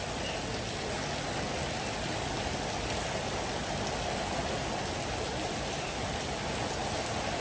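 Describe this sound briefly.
Heavy rain falling: a steady, even hiss with no let-up.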